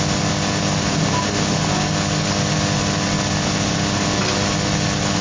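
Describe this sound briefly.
Steady low electrical hum under a light hiss: room tone with no distinct events.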